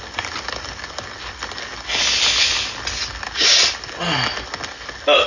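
A man belches once, short and loud, near the end, after a couple of brief hissing noises. He puts the belching down to a loose, cut throat muscle.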